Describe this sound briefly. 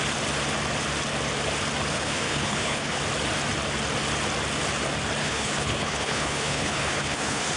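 A sailboat's auxiliary engine running steadily while motoring, a low drone under a steady hiss.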